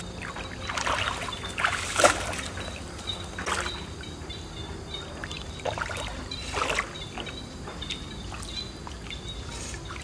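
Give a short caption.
Shallow water splashing and sloshing in short, scattered bursts as a barefoot person wades through it and reaches into it by hand.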